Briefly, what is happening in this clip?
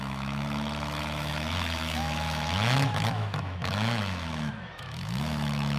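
Demolition derby compact car's engine revving hard, the pitch dropping and climbing back several times between stretches held at high revs.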